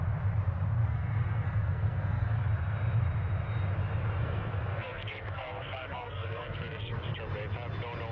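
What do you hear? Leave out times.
Boeing 767 jet airliner on final approach with its gear down, flying over.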